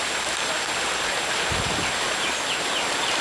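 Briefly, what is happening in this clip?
Sea water washing and lapping against shoreline rocks: a steady rushing hiss.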